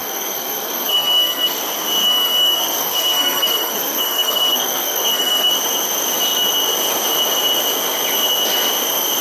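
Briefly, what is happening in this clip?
High-pitched insect drone.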